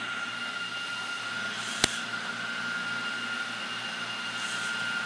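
Battery-powered toy drill motor running continuously with a steady high whine, and a single sharp click about two seconds in.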